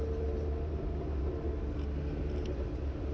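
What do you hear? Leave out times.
Crawler bulldozer's diesel engine running steadily as the machine tracks across dirt.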